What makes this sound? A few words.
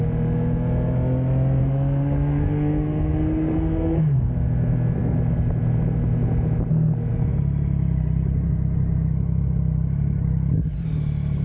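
motorcycle engine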